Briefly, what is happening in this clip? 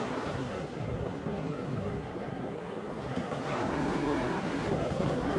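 Ocean surf breaking on a sandy beach.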